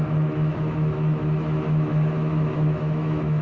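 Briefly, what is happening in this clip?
Three 40 hp outboard motors pushing a longboat at speed, running steadily at a constant pitch.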